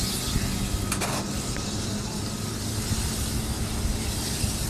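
A fire engine running with a steady hum under hissing water spray from the hoses on the fire. A short burst of noise about a second in.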